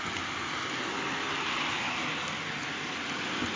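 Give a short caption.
O-scale model commuter train running on three-rail track: a steady rushing rumble of metal wheels and motor, swelling a little as the cars pass close by.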